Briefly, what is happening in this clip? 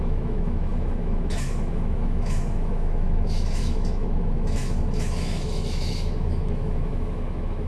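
Bus engine running, heard from inside the passenger cabin.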